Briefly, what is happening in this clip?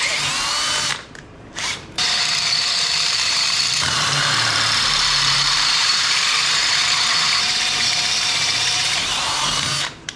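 Cordless drill boring through a hand-forged steel bumper bracket held in a vise, the hole being opened up step by step toward 1/2 inch. The motor runs in long bursts with its pitch wavering as the bit bites, stopping briefly several times.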